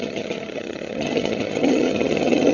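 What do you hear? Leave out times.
Motocross bike engine running under way, revs rising and falling with the throttle.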